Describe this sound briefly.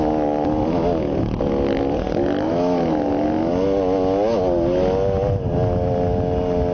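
Dirt bike engine heard close from the rider's helmet, riding over sand dunes, its revs rising and falling over and over as the throttle is worked.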